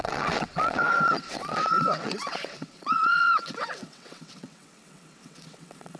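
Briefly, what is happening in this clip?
Greenland sled dogs whining and yipping.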